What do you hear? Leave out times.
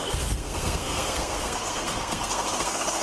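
Motorcycle engine running as the bike rides along, with steady wind and road noise on the rider's camera microphone.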